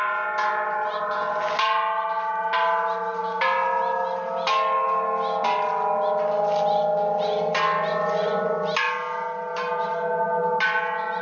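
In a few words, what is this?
temple bell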